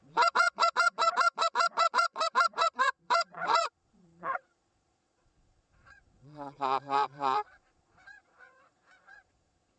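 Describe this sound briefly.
Canada goose honking: loud single honks.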